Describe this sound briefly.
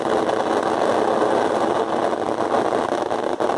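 A long string of fireworks hanging from a festival hot-air balloon burning off in a steady, dense crackle that merges into a continuous rumble.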